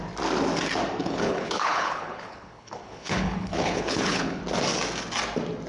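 Wet cement mortar being packed and smoothed by hand under a galvanised-iron modular electrical box set into a wall: irregular gritty scraping and rubbing, with a few sharper knocks.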